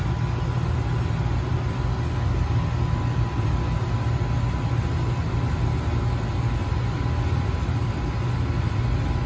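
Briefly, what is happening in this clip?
Compressor of a commercial water-cooled air-conditioning unit running steadily just after restart: a loud, even, low hum with a few faint steady higher tones over it.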